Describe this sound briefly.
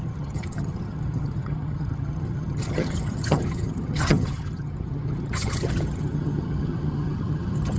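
A hooked fish splashing and thrashing at the surface beside a kayak as it is brought in, with irregular splashes over a steady low rumble of river water.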